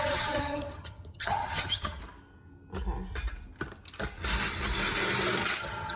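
Electric juicer running and grinding produce fed into it, in several surges of harsh noise with brief lulls between them.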